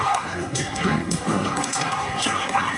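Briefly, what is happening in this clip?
Battle re-enactment melee: many men shouting at once over scattered sharp knocks of weapons striking shields and each other.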